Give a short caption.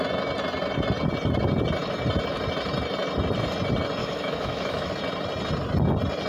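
Riding in a rickshaw: steady road rumble and rattling of the vehicle.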